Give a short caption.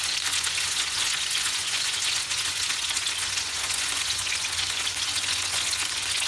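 Chicken wings sizzling and crackling steadily in hot oil in a nonstick frying pan.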